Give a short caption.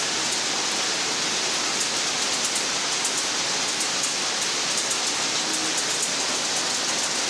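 Peanut cleaning machine running: a steady, loud rush of masses of raw peanuts rattling and sliding over sheet metal in the feed trough and round sieve bin, with faint fine ticks throughout.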